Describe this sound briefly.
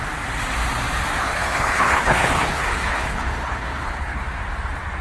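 A vehicle passing at speed on a rain-wet road.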